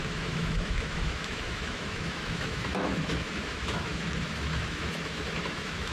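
Steady rain falling, an even hiss, with a few sharper drops tapping close by; the loudest comes about halfway.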